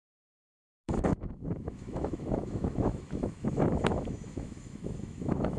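Wind buffeting the microphone: a loud, gusty low rumble that cuts in abruptly about half a second in, with a few small clicks.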